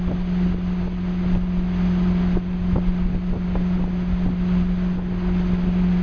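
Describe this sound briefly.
Tow boat's engine running steadily at towing speed, a constant hum that holds one pitch, with wind buffeting the microphone and the rush of the wake and spray.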